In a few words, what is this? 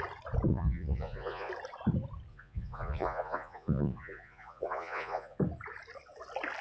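water splashing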